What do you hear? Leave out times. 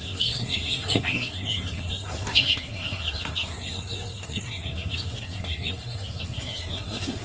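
Silkie chickens pecking feed from a clay dish, a scatter of small quick ticks with occasional soft clucks.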